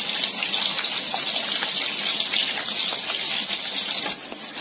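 A whisk swishing through a pot of thin milk-and-rice mixture, making a steady wet, splashy hiss that drops off sharply near the end.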